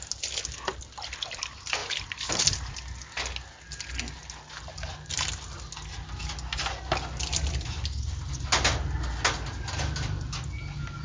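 Rabbits chewing grass and shifting about in a wood-and-wire hutch: faint, irregular clicks and taps, one or two a second, over a low steady hum.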